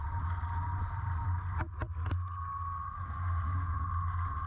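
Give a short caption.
Nacra 17 catamaran sailing fast, with wind and rushing water making a heavy, steady rumble.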